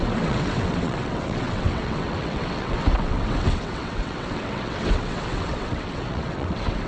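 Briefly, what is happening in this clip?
Whitewater rapids on a steep creek rushing steadily and loudly, with wind buffeting the microphone.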